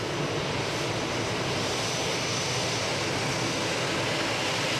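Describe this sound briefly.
Airbus A320-214's twin CFM56 turbofan engines running at taxi thrust as the airliner taxies.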